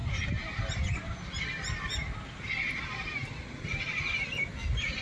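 A nesting colony of waterbirds calling all at once, many short wavering calls overlapping into a continuous chatter.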